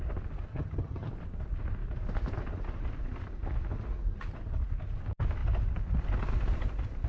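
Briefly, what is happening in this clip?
Mountain bike riding down a dirt forest singletrack: heavy wind rumble on the camera mic over the crunch of the tyres and the rattle and knock of the bike over roots and rocks.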